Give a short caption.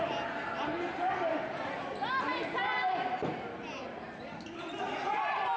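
Players and spectators shouting and calling out during a basketball game, with a basketball bouncing on the hardwood court. The voices echo in a large gym.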